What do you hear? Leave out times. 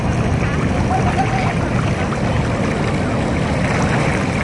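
Water pouring and churning steadily into the harbour water beside the quay wall.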